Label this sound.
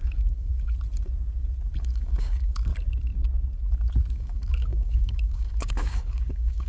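seal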